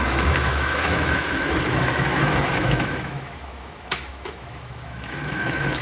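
Athearn blue box HO-scale SD40T-2 model locomotive running along the track, its small motor and gears giving a steady whine over the rumble of the wheels on the rails. The sound fades as the locomotive runs off to the far end of the layout around the middle, with a single sharp click, then grows louder again as it comes back.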